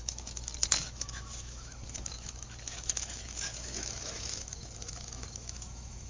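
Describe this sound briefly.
A puppy dragging a rubber garden hose over a concrete patio and grass: light scraping and pattering with scattered clicks.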